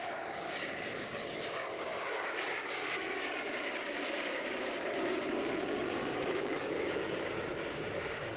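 Jet noise from the Lockheed Martin F-22 Raptor's twin Pratt & Whitney F119 turbofans as it makes a tight turn past, growing louder to a peak about five seconds in. A sweeping tone dips and rises through the noise as the jet goes by.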